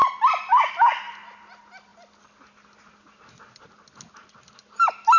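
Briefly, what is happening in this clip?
Husky sled dogs barking in short, high calls that drop in pitch, three or four at a time.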